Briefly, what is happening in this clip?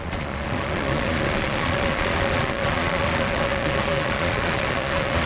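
Inside a Moscow-2020 (81-775/776/777) metro car standing at a station with its doors open.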